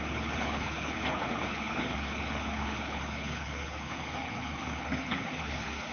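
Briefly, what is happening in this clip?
Diesel engines of two crawler excavators, a JCB and a Tata, running steadily as they dig, heard from a distance, with a few faint knocks from the digging.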